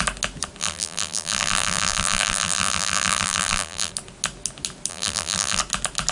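Fast typing on a mechanical keyboard with PBT keycaps, as a sound test of a hybrid clicky switch: a Kailh BOX Midnight Jade fitted with the Mute Jade's silicone-dampened top housing, which makes it much more muted than a regular BOX Jade. The clacks come about eight a second, with a brief pause about three and a half seconds in.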